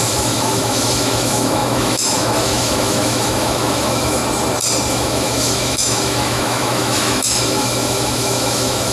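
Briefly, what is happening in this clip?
Dog nail clippers snipping the tips off a St. Bernard's nails.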